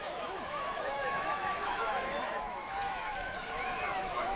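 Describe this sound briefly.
Many voices shouting and calling over one another from the sidelines and field of a youth football game as a play runs.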